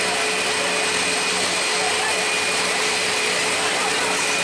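A machine running steadily and loudly: a constant rushing hiss with a few high fixed whines that never change pitch.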